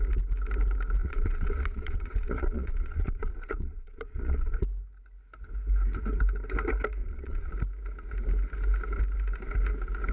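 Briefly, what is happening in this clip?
Wind buffeting the microphone of a camera riding on a bicycle, over the constant knocks and rattles of the bike bouncing across rough grassy ground.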